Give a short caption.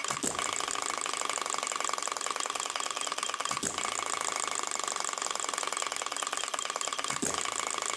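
Upshur model hit-and-miss engine starting with a few separate knocks.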